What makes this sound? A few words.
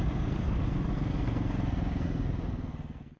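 dirt bike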